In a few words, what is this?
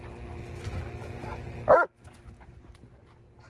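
dog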